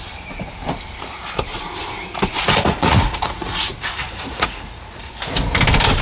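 Scattered clicks and knocks of hand work at a pickup truck's seat base, with a sharp knock about three seconds in and a rubbing scrape near the end.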